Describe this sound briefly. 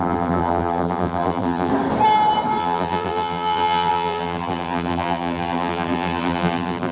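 An electric locomotive and its LHB passenger coaches pass at speed.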